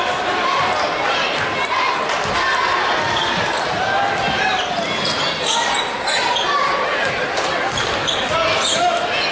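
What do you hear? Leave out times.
Basketball dribbled on a hardwood gym floor during play, under indistinct shouts and voices from players and spectators.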